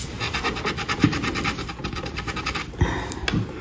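A handheld scratcher tool scraping the coating off a lottery scratch-off ticket in quick, even back-and-forth strokes. The strokes run for about three seconds, then grow fainter near the end.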